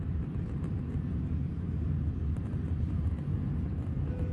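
Steady low rumble of an Airbus A320 in flight, heard from inside the passenger cabin: engine and airflow noise.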